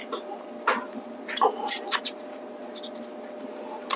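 A few short scraping strokes of a Stihl 2-in-1 file guide across a chainsaw chain's cutters. The file is fitted in backwards, so the strokes do not sound right.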